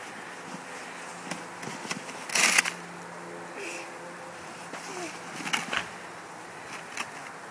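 A child's small plastic snow shovel scraping and crunching in snow and ice, a few faint scrapes and clicks with one louder, short scrape about two and a half seconds in, over a faint steady hum.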